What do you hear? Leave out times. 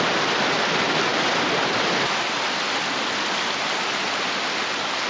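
Clear mountain stream rushing over rocks in a small cascade: a steady, close rush of water.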